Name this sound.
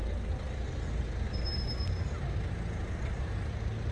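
diesel train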